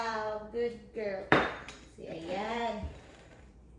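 A small bowl is set down hard with a single sharp clatter about one and a half seconds in, after a drawn-out vocal 'oh' fades out. A brief voice sound follows the clatter.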